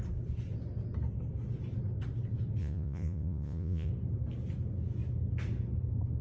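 Light clicks and rubbing sounds from cabinet doors and the camera being handled, about seven in all, over a steady low room hum.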